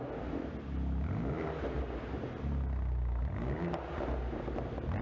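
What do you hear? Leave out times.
BMW M2 G87's twin-turbo straight-six through a GRAIL valved aftermarket exhaust, revving again and again, its pitch climbing and dropping many times over a deep, steady low rumble.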